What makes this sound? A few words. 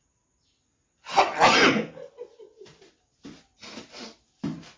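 sneeze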